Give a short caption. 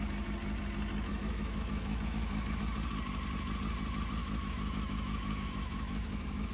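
Honda CBF600's liquid-cooled inline-four engine idling steadily, heard close up, while it warms to bring the refilled cooling system up to temperature and pressure.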